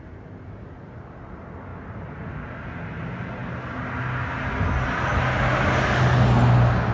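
Boeing 737-700 jet airliner passing overhead in its climb after takeoff, its CFM56-7B turbofans giving a rushing jet noise with a low hum. It swells steadily, is loudest about six and a half seconds in, then begins to fade.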